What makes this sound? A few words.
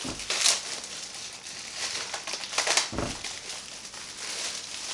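plastic wrap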